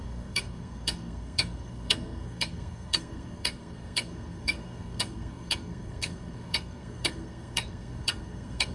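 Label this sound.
clock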